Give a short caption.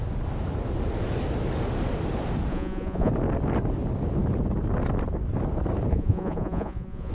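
Strong mountain wind buffeting the microphone.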